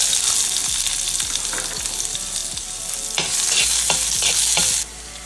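Chopped onions sizzling in hot oil with cumin seeds, stirred with a metal spatula that clicks against the pan a few times. The sizzle cuts off suddenly near the end.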